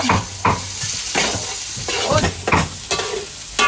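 Metal ladle stirring and scraping food in a wok over a fire, with sharp scrapes and knocks every half second to a second against a steady sizzle of frying.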